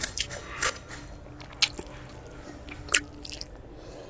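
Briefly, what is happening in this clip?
A person chewing mouthfuls of rice and chicken curry right at a clip-on microphone: a run of sharp wet smacking and crunching clicks, coming in dense bursts with quieter gaps between.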